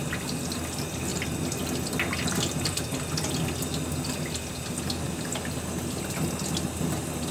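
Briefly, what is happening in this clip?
Kitchen tap running in a thin stream onto a fish and into a stainless steel sink, a steady splash with small clicks from the hands working the fish.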